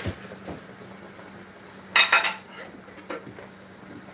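Pots and dishes clinking and clattering as they are put into a kitchen sink, a few separate knocks with the loudest clatter about two seconds in, over a faint steady low hum.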